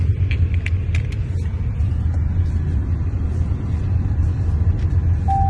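Steady low rumble of a car on the move, heard from inside the cabin, with a few faint clicks early on. A faint steady tone comes in near the end.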